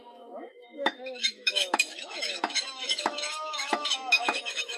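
Meat cleaver chopping beef on a wooden log chopping block, a sharp strike roughly every two-thirds of a second from about a second in. Under the chops comes a constant metallic clinking and scraping of a knife being sharpened against another blade.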